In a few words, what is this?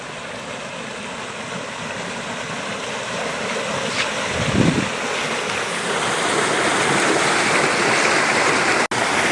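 rushing water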